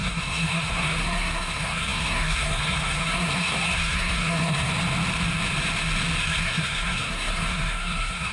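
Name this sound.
motorcycle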